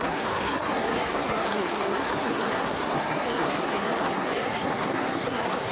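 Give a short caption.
Steady rain falling onto a wet, puddled surface: an even hiss of countless splashing drops. It grows gradually a little quieter.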